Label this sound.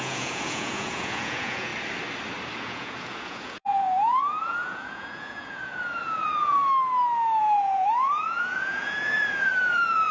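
siren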